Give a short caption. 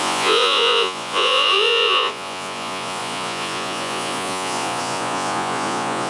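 Vintage sedan's engine running as the car drives past.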